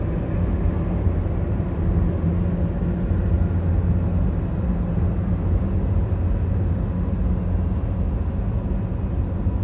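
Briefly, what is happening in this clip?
Steady low rumble of a running vehicle.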